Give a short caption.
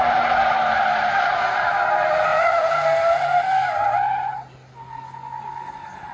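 Car tyres squealing as they slide sideways on asphalt.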